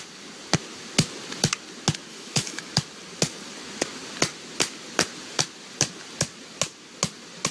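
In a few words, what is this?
knife batoning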